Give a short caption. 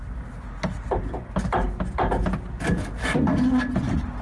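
Irregular knocks, clunks and rubbing as the old rear shock absorber of a 2012 Honda Pilot is worked loose by hand and pulled out of its mount.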